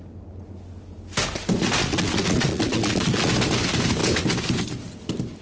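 A sudden burst of dense, rapid cracks and crackling, starting about a second in, lasting some four seconds and fading out near the end.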